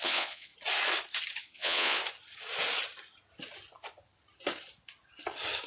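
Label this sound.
footsteps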